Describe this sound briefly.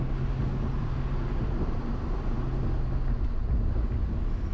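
BMW M140i's turbocharged 3.0-litre inline-six heard from inside the cabin, with tyre and road noise.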